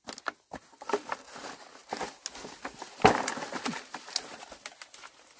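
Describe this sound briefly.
Dry bamboo being chopped and split with a machete, with cracking, splintering and clattering as the pieces break and are piled together.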